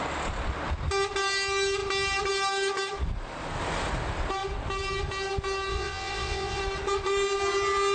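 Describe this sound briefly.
Truck air horns sounded by lorries passing in a convoy.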